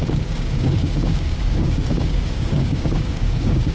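Heavy rain pattering on the roof and windshield of a moving van, heard from inside the cabin as a steady dense patter over low road rumble.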